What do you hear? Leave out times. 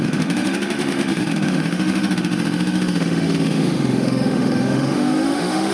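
Kawasaki H-series triple's three-cylinder two-stroke engine running and revving through its three separate exhaust pipes. The revs dip.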